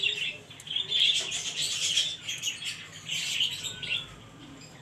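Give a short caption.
Caged pet birds in a home aviary chirping and chattering constantly in many short, high calls.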